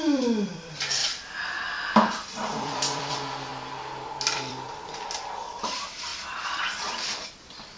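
A woman's voice sliding down in pitch, followed by a few sharp knocks about two seconds in and a steady, low held tone lasting a few seconds.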